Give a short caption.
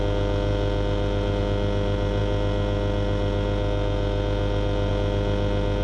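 Alisport Silent-In motorglider's self-launch engine and propeller running steadily during the climb after take-off, heard from inside the cockpit as a loud, even drone that holds one pitch throughout.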